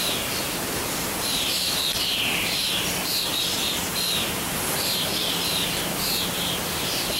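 Young common starlings giving harsh, repeated begging calls, demanding to be fed. The calls come several a second and grow thicker from about one and a half seconds in.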